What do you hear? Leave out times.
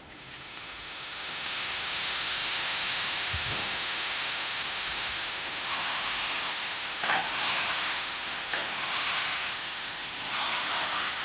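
Water sizzling and steaming on the hot steel of a Camp Chef flat top griddle, with a metal scraper pushed across the plate in repeated strokes.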